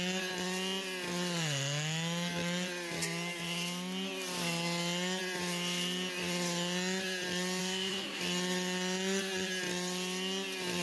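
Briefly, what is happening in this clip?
Two-stroke brush cutter running near full throttle.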